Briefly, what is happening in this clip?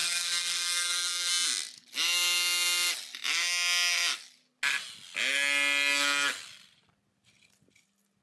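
Corded rotary hammer with a chisel bit chipping hardened concrete off a vibrator's motor housing.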